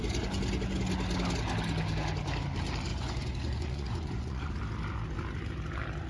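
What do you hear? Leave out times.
Piston warbird engine running loudly on an airfield, with the big radial engine of a P-47 Thunderbolt in view.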